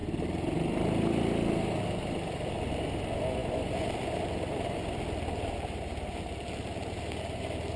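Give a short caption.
Golf cart driving on a dirt road, its small engine running steadily, picked up by a camera mounted on the cart's side.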